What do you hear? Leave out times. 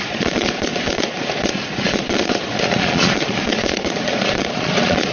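Fireworks display.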